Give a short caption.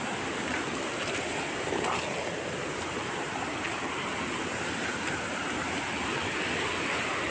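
Steady rush of water from a small jungle waterfall.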